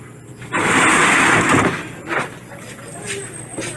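A short burst of water spray, lasting about a second, over tray-grown tomato seedlings.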